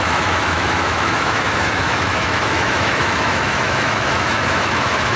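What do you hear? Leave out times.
Rice threshing machine running steadily, its small single-cylinder engine driving the threshing drum: an even engine drone with a higher steady whine over it.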